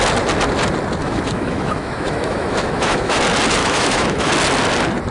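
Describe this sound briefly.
Loud wind rushing and buffeting over the camera microphone of a tandem paraglider in a steep banked turn.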